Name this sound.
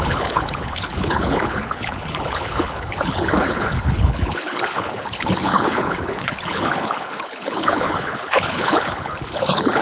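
goose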